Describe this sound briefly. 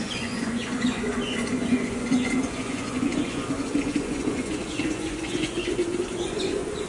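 Water pouring from a kettle into a vacuum flask in a steady stream, its pitch rising slowly as the flask fills.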